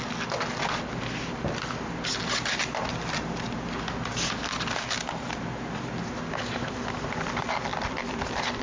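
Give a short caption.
Plastic chocolate trays and cardboard gift boxes being handled: irregular clicks, taps and crinkles of plastic lids and box lids set down on a steel table, over a steady low hum.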